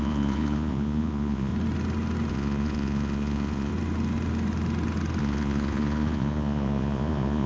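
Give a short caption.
Kubota compact track loader's diesel engine running steadily, with its reversing alarm beeping in short runs of two or three beeps several times.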